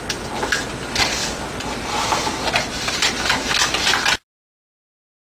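Sheet of origami paper being folded and creased by hand: scattered crinkles, rustles and sharp crackles, cutting off abruptly into dead silence about four seconds in.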